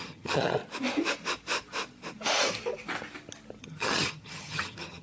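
A woman drinking from a large plastic bottle of Diet Coke, with one loud gulping sound about half a second in. She then pants and breathes out hard a few times as she catches her breath.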